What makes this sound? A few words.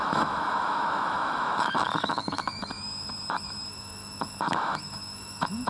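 sound effect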